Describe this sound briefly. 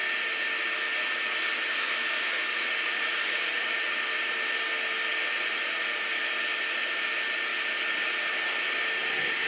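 Wet/dry shop vacuum running steadily with a constant motor whine, its hose hooked to the wood gasifier to draw air through it for a cold start.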